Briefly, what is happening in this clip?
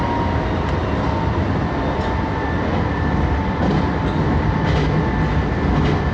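Meitetsu 3150 series electric train running, heard from inside the car.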